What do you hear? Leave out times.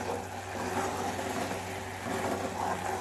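Jackfruit pieces frying in ghee in a pot, a steady sizzle under a low hum.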